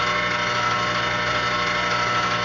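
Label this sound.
ice cream maker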